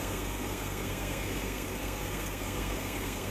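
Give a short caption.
A miniature model wheat thresher running steadily, its belt-driven threshing drum and fan whirring while threshing wheat.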